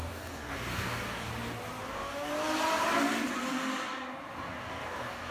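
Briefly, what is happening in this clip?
Supercar engine accelerating hard through a road tunnel.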